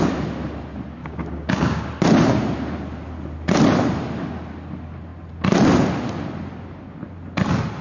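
A 2-inch, 49-shot firework cake firing its shells in turn: about eight sharp bangs from shells lifting and bursting, each dying away over a second or so, spaced roughly one to two seconds apart.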